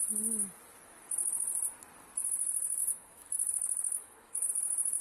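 A cricket singing in very high-pitched buzzing trills, each about half to three-quarters of a second long, repeated about once a second. A brief low voice-like hum comes near the start.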